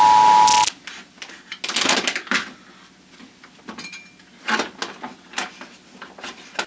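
A steady test-card beep over loud static, cutting off about half a second in. Then scattered crinkles and clicks of a foil freeze-dried food pouch being handled and opened.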